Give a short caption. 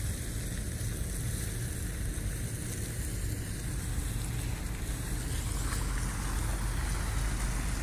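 Steady hiss and low rumble of traffic on wet streets.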